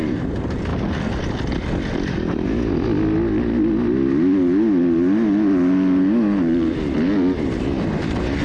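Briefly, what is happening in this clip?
Kawasaki KX250X four-stroke single-cylinder dirt bike engine, heard on board while riding a trail. Its pitch rises and falls again and again as the throttle is opened and rolled off.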